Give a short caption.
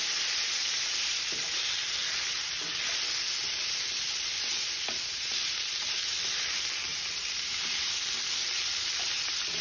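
Strips of pork seared in a very hot pan with olive oil: a steady, loud sizzle, with now and then the scrape and knock of a wooden spatula as the meat is stirred.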